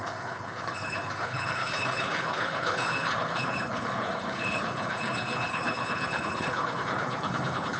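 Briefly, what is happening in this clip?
Vibra-Trim VT400 vibration platform running under a standing user, its motors giving a steady hum with some rattle.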